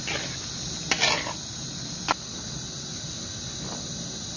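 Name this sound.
cooking pot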